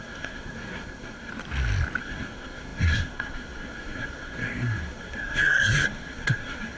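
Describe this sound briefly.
Paddle strokes from a stand-up paddleboard.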